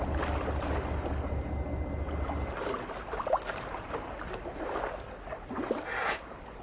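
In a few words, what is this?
boat engine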